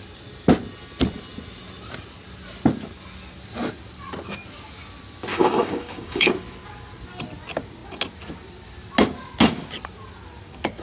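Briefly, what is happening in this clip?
Metal tools and loose chainsaw engine parts clinking and knocking on a wooden workbench as the engine is taken apart, in irregular sharp clicks with a few louder knocks.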